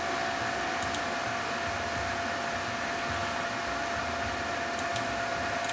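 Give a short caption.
Mac Pro tower's cooling fans running with a steady whirr and a constant tone in it. A few faint clicks come over it.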